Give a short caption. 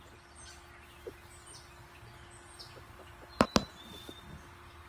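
Small birds chirping on and off over a faint low background hum. A few sharp clicks stand out.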